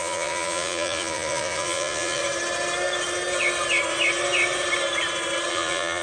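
Small electric gear motors of a Huina RC excavator running with a steady whine. A few short high chirps come in about halfway through.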